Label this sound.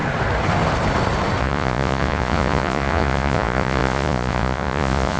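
wind noise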